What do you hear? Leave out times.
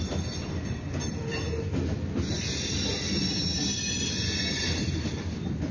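Freight cars of a CSX local freight train rolling past, a steady rumble of wheels on rail.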